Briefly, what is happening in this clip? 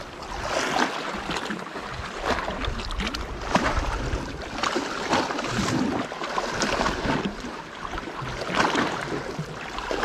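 Sea water sloshing and splashing against the rocks below, rising and falling unevenly, with irregular rustles and bumps of clothing and handling close to the microphone.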